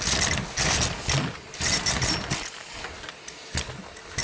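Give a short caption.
Numatic Henry canister vacuum sucking up pennies through its metal wand.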